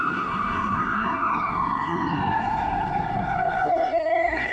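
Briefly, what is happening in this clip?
Fire apparatus sirens wailing as the trucks respond.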